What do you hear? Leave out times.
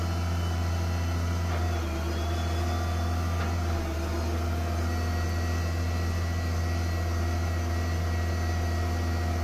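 New Holland 8770 tractor's diesel engine running at a steady speed, a constant low drone that holds the same pitch throughout.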